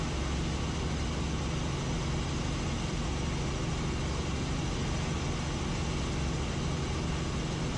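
Helicopter engine and rotor running: a loud, steady drone with a deep hum underneath that does not change.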